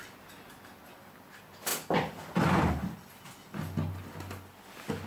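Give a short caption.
Bonsai substrate being scooped and tipped into a terracotta pot, heard as scattered light knocks and handling noises.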